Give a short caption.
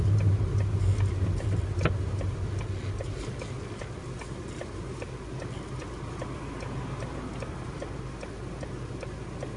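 Car engine and tyre noise heard inside the cabin, a steady low hum.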